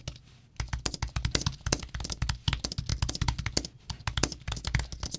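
Apple Magic Keyboard with Touch ID being typed on at speed: a fast, irregular run of light clicks from its low-profile scissor-switch keys, starting about half a second in.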